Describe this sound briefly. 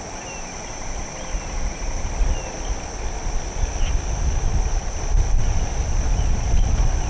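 Outdoor field ambience: a low rumble on the microphone under a steady high insect drone.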